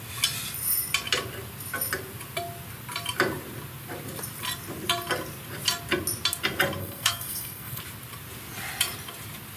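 Irregular metallic clinks, taps and light knocks of hand tools and metal parts, some ringing briefly, as a cover is fitted back onto a reaper-binder.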